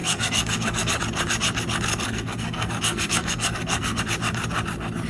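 A bottle opener scraping the coating off a paper scratch-off lottery ticket in quick, repeated strokes, thinning out near the end.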